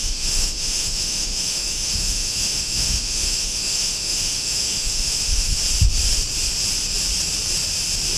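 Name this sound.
cicada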